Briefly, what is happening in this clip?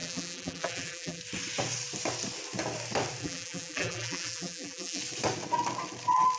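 Appam batter sizzling in a hot nonstick appam pan over a gas flame.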